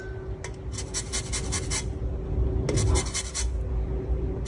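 Lime rind rubbed against the small holes of a flat stainless steel zester: faint, quick rasping strokes in three short runs, about a second in, around three seconds and near the end.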